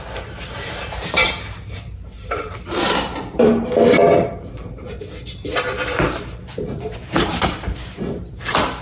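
NordicTrack Commercial 1750 treadmill's metal upright being handled and fitted onto the base frame: irregular knocks, clanks and scraping of metal on metal, the loudest about three and a half seconds in.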